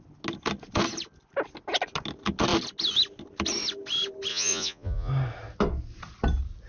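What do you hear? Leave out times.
Metal clanks, knocks and scraping from tools and drivetrain parts being handled under a car at the bell housing.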